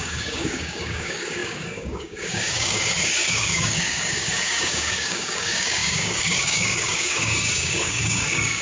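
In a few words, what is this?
electric motor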